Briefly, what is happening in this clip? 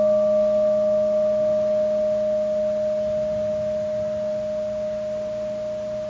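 Large standing singing bowl ringing on after one strike, rung to open worship. Its tones die away slowly.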